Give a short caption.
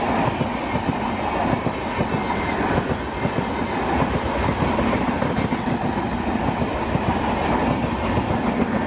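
Electric-hauled passenger train passing close by at speed, its coaches' wheels clattering steadily over the rail joints with a loud, continuous rumble.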